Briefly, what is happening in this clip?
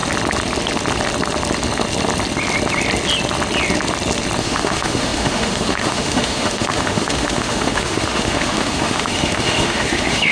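Water from a thin tube fed by a mini water pump pattering and splashing steadily onto sand and a mud-caked toy truck. A few short high chirps come in clusters several times over it.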